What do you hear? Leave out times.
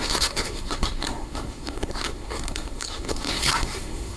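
A paper sticker sheet crinkling in the hands as a small label sticker is peeled off with metal tweezers and laid on a planner page: an irregular run of sharp ticks and rustles.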